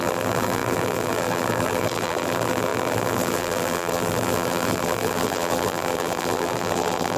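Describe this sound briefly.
Bomar ALU 400 aluminium-cutting saw sawing through a rail profile.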